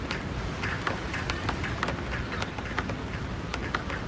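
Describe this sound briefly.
Steady rain falling, with many irregular, sharp ticks of single raindrops striking a hard surface.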